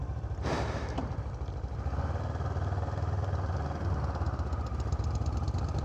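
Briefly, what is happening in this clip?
Kawasaki Ninja 650R's parallel-twin engine idling steadily at low speed, with a couple of short knocks.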